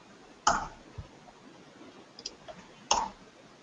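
Two faint, short clicks about two and a half seconds apart, from someone working a computer while running a plugin search, over near silence.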